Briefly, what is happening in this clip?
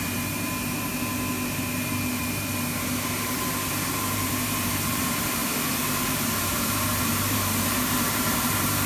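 ASE120 single screw extruder and water-ring pelletizing line running: a steady machine drone with several held hum and whine tones over a broad hiss.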